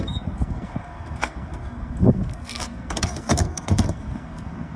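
A short high beep from a gas pump, then a run of clicks and clunks of handling at the pump and car, over a low steady hum.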